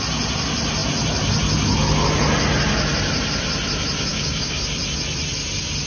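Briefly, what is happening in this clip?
Insects chirping steadily in a rapid, even pulse over a constant high hum.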